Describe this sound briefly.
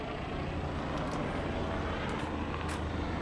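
The 1971 Camaro's 350 small-block V8 idling steadily through its dual straight-pipe exhaust, a low, even rumble.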